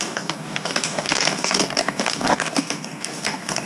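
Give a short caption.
Thin plastic packaging crinkling as it is handled.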